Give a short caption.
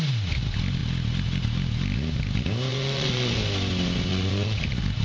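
Motorcycle engine with a Delkavic exhaust.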